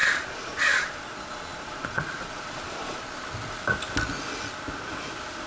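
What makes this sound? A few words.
crow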